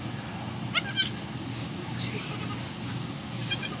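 Newborn Nigerian Dwarf goat kid giving one brief, high-pitched bleat about a second in and a fainter one near the end, over a low steady hum.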